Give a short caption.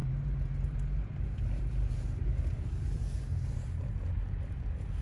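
Steady low rumble of a car driving on a wet, snowy road, with engine hum and tyre noise heard from inside the cabin.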